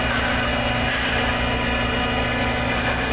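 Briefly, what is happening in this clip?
Haas EC-630 horizontal machining center running with its fourth-axis rotary table turning the pallet.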